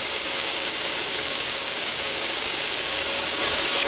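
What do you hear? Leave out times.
Handheld wobble laser welder fusing stainless steel with a steady spattering crackle and hiss.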